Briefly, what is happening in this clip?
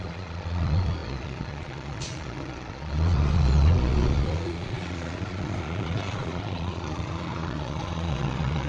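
Heavy diesel earthmoving machinery working.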